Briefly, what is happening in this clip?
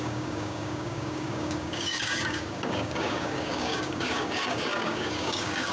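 Metal ladle stirring milk and rice in an aluminium pot, scraping and knocking against the pot's sides.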